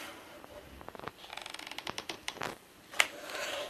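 Hands handling a Foamiran flower on a wire and craft bits on a tabletop make soft rustles, small clicks and a brief run of rapid ticks, then one sharp knock on the table near the end.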